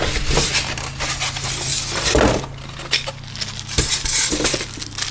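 Rummaging through a box of parts and hardware: rustling packaging and small hard parts clicking and clinking, irregularly, with one louder knock about two seconds in. A steady low hum runs underneath.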